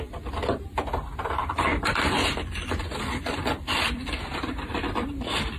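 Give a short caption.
Scissors cutting through a sheet of paper: faint, irregular snips and scrapes of the blades and paper.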